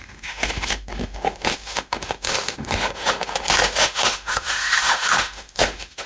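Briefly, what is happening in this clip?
Thin plastic zip bags crinkling and rustling in bursts as they are handled, opened and emptied. Beads and rhinestones spill onto slime in a glass bowl, with a few sharp clicks.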